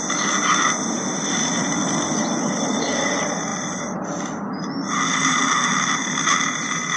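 Breath blown steadily through the thin straw of a bubble-blowing toy to inflate a bubble, an airy hiss. Two long blows with a brief pause for breath about four and a half seconds in.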